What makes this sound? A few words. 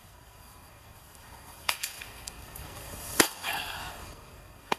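catcher's mitt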